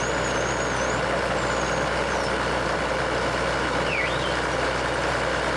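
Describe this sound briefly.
Engine of an Al-Jon Model 400 logger/baler running steadily.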